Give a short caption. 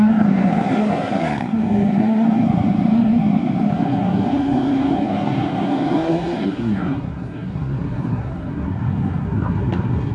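A V8 muscle car doing a burnout, its tyres spinning.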